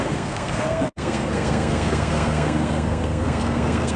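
Fishing boats' diesel engines running with a steady low rumble under the wash of churning sea water and wind. The sound drops out completely for an instant about a second in, after which the engine rumble is more prominent.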